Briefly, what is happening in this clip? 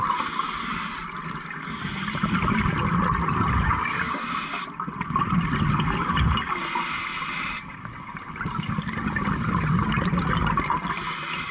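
Scuba diver breathing through a regulator underwater: a short hiss on each inhale.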